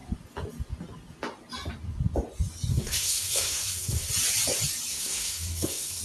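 Irregular light footsteps and knocks from someone walking while filming. About two and a half seconds in, a steady high hiss starts over a low hum.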